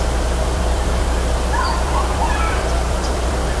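Steady low hum and hiss of background noise, with a few faint bird chirps about two seconds in.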